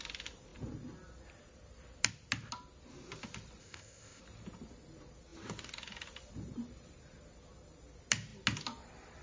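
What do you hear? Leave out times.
Click-type torque wrench bringing ARP head-stud nuts up to 40 foot-pounds on a Land Rover 4.0/4.6 V8's aluminium cylinder head.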